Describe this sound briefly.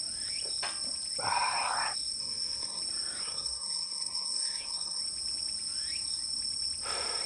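Crickets and other night insects trilling in a steady high chorus.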